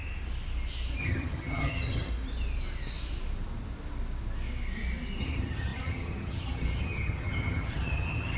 Brussels, Parc Rue Marconi.
By JM Charcot.